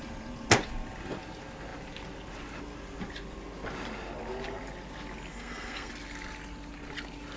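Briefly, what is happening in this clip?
Outdoor marina ambience.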